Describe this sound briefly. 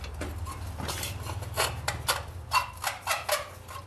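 Irregular metallic clinks, taps and scraping as hand tools work on the exhaust pipe and clamps of a Ford 800 tractor.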